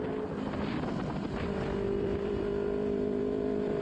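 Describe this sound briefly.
Kawasaki Ninja 250 FI parallel-twin engine with an R9 aftermarket exhaust, heard while riding: it holds steady cruising revs.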